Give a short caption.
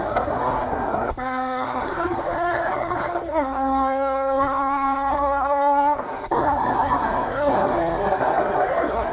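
Racing car engines running at speed on a banked oval, several engines overlapping, their pitch sliding up and down as cars pass and dropping sharply a few times. The sound breaks off abruptly several times.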